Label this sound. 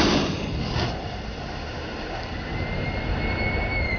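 jet aircraft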